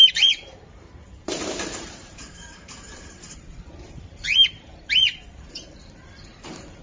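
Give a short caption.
Budgerigars chirping.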